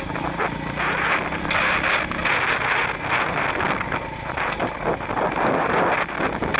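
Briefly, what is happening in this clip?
Beta Alp 200 trail bike's single-cylinder four-stroke engine running on a rough stony track, with wind buffeting the microphone and many knocks and rattles as the bike jolts over the stones.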